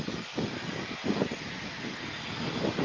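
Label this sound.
jet engine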